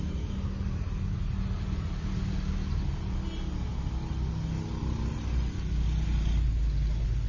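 Low, steady rumble of nearby motor traffic, swelling louder about five and a half seconds in.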